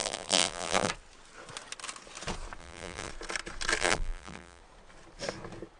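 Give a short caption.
Tent fabric rustling and crinkling as it is handled and fastened along the side of a wooden truck camper, with scattered small clicks. Later, sharper clicks and a run of light metallic clinks as metal tent stakes are handled in a canvas tool roll.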